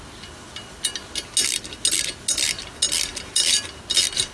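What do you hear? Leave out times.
Socket ratchet clicking in quick, irregular runs as a bolt on a metal fan-shroud tank bracket is tightened.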